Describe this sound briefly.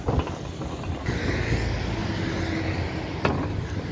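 Road traffic.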